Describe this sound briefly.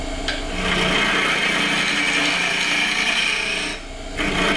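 Wood lathe running with a steady low hum while a turning tool hollows out the inside of a spinning wooden box blank.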